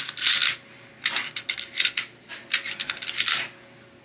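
Smith & Wesson M&P Shield pistol being worked in a function check after reassembly: about six sharp metallic clacks and clicks of the slide being racked and the action cycling, the second, about half a second in, the loudest.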